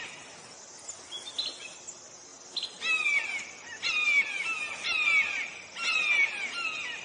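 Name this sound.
hawk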